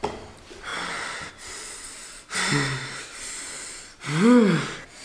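A young man breathing hard in heavy, noisy huffs, with a short low grunt partway through, then a loud rising-and-falling groan near the end. It is an angry, agitated reaction.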